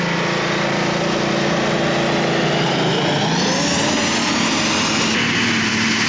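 Pulling tractor's engine running hard under load as it drags the weight sled, its pitch rising over the middle seconds.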